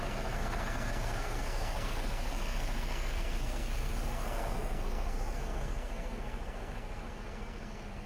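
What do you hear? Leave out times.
Diesel engine of a Mercedes-Benz Arocs 4142 tipper truck idling steadily, a 12.8-litre straight-six.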